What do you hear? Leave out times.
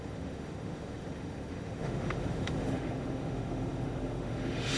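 Steady low hum of a car engine idling, heard from inside the car.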